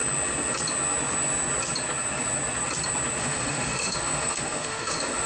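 Small vintage metal lathe running unloaded: a steady motor and drive hum with a faint high whine and a light tick about once a second.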